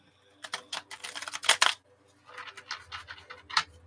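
A deck of tarot cards being shuffled by hand: two spells of quick, crisp card flicks and clicks, each lasting about a second or more, with a short pause between them.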